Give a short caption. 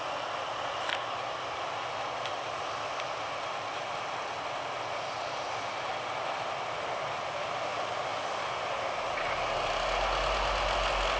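John Deere 772D motor grader's diesel engine running close by as it works gravel with its blade, a steady low rumble with a held hum.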